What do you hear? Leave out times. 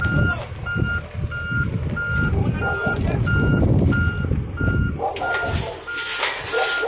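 A Volvo backhoe loader's backup alarm beeps steadily as the machine drives in reverse, over the low running of its diesel engine.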